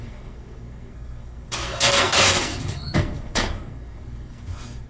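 Metal oven rack sliding and scraping on its rails, loudest about two seconds in, followed by two sharp knocks as the oven door is shut, and a fainter knock near the end.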